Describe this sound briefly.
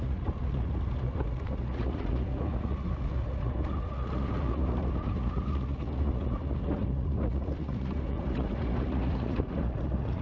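Steady low rumble of wind buffeting the microphone while riding an electric ATV, with no engine note.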